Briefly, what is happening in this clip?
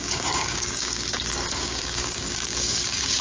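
Salmon fillet sizzling in melted butter in a hot grill pan, a steady frying hiss.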